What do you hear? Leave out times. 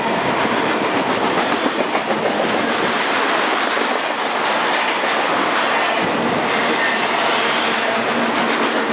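Norfolk Southern freight train going by at close range.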